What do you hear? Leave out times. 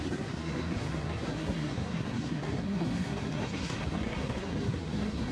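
Freight train of tank cars rolling past close by: a steady rumble of steel wheels on rail with clickety-clack over the rail joints.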